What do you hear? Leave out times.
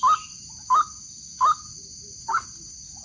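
White-breasted waterhen (ruak-ruak) call, most likely a recording played through a small speaker as a trapping lure.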